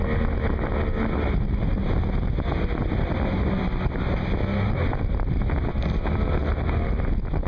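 Brown Betty rapid on the Colorado River in Cataract Canyon, its high-water whitewater rushing loudly and steadily around a raft running through it, with wind buffeting the microphone.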